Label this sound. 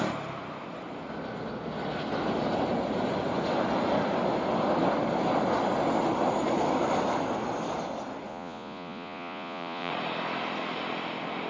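jet airliner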